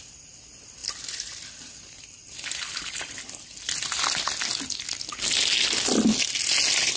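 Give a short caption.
Insects chirring steadily.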